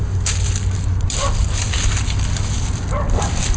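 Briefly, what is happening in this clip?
A hand rummaging through dry soil and dead leaves around the roots of dried sunchoke stalks, crackling and rustling.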